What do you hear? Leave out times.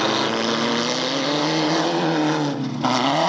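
Off-road race buggies' engines running hard, their pitch rising and falling again and again as they accelerate and lift off through the course.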